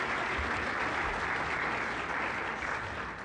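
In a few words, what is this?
audience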